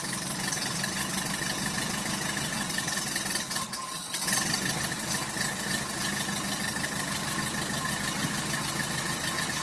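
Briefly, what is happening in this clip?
1930 Ford Model A's four-cylinder flathead engine idling steadily just after a cold start in 7 °F weather, the engine still cold.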